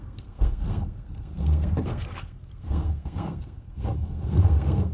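Tow rope being knotted around a car's rear leaf spring: rope and hands rubbing and knocking, with irregular low rumbling bumps every second or so.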